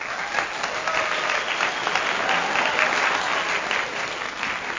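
Audience applause: a dense patter of many hands clapping, holding steady and starting suddenly.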